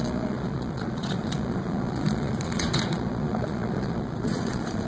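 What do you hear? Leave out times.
Fingers picking open a small foil packet and the plastic bag inside it: light crinkling and rustling with scattered small clicks.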